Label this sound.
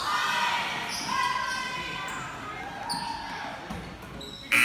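buzzer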